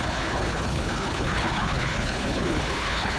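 Scattered voices of people talking among themselves over a steady low background rumble.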